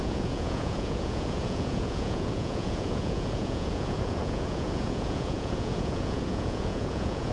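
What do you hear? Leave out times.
Steady, loud rushing of wind over an airborne action camera's microphone, unbroken throughout.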